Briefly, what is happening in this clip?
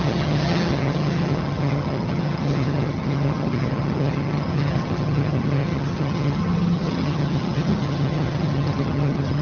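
Airport people-mover train running, heard from inside the empty car.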